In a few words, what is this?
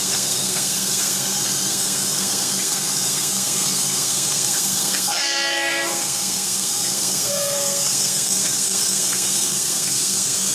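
freight train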